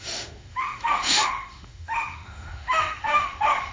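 A small white long-haired dog whining in about five short, high-pitched whimpers while its fur is handled, with a few brief breathy noises between them.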